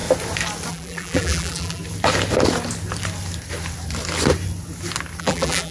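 Hand trowel scooping potting soil and knocking against a pot: irregular scrapes, soft knocks and soil trickling, loudest about two seconds in and again about four seconds in.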